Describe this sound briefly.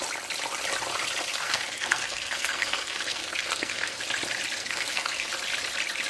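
Whole sea bass deep-frying in hot oil in a stainless steel pan.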